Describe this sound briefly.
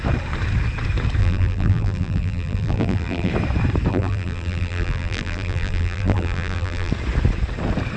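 Wind buffeting the microphone of a mountain bike rider's camera while riding fast down a rocky dirt trail, with the tyres crunching over gravel and the bike rattling over bumps in irregular knocks.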